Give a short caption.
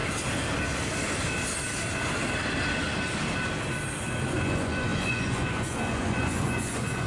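BNSF double-stack intermodal train's container well cars rolling past: a steady rumble and rattle of steel wheels on rail.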